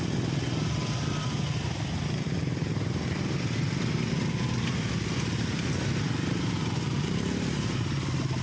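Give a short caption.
Several motorcycle and scooter engines running at low speed in a group, the nearest one loudest, as they ride over a rough rocky road; a steady, unbroken engine noise.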